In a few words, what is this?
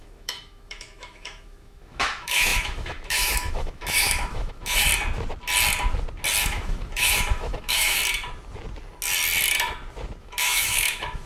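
socket wrench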